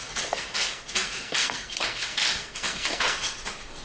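Toddlers eating at high chairs: irregular short smacking and tapping sounds of chewing and of small fingers picking food off silicone plates.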